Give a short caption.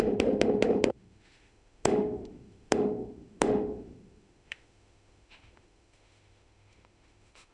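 Blows struck on a snap-setting punch, setting metal snap buttons into leather on a hard block. A rapid run of strikes comes first. Heavier single blows follow in small groups, with pauses between.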